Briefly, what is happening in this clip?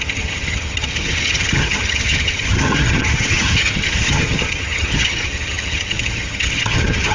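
Dog sled gliding over a snowy trail: a steady hiss from the runners on the snow, with irregular knocks and thumps as the sled bumps along.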